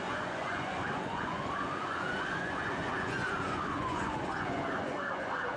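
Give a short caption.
Emergency vehicle siren wailing.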